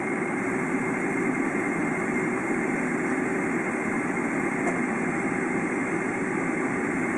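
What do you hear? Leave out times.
Boeing 777-300 jet engines running at low taxi power, heard from inside the passenger cabin: a steady rush with a thin, steady whine.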